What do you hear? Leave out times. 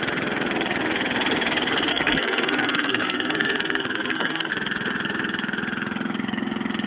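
Engine of a home-made bush hog mower running steadily through its warm-up.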